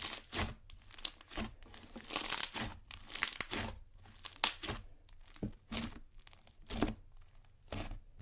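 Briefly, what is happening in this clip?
Soft slime being pressed, kneaded and stretched by hand, making crackling and popping sounds.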